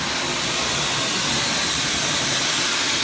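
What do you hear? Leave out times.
Dyson Supersonic hair dryer, its motor in the handle, switched on and blowing a steady loud rush of air while drying wet hair.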